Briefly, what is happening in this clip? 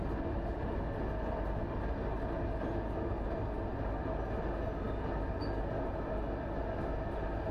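Doğu Ekspresi passenger train running along the track, heard from on board: a steady, even rumble of wheels on rail with a constant hum of tones over it.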